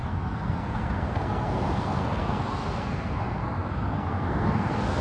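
Outdoor traffic noise: a steady rumble with cars passing on the road, their tyre noise swelling and fading about two and a half seconds in and again near the end.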